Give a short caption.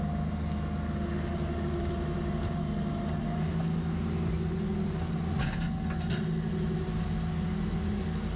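Cat 305.5E mini excavator running under digging load, heard from the cab: the steady diesel engine with a hydraulic whine that comes and goes as the boom and Engcon tiltrotator bucket work.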